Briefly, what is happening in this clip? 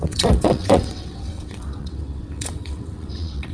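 Wet sucking and chewing sounds of a person eating jelly squeezed from a torn-open drink pouch.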